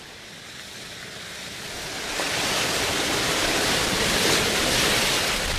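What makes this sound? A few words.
rushing noise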